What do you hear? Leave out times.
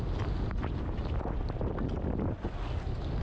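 Wind buffeting the camera's microphone during a downhill ski run, over the steady hiss and scrape of skis sliding on snow.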